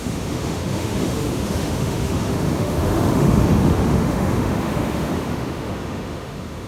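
Ocean surf washing onto a sandy beach, one wave swelling and breaking about three seconds in, then falling away.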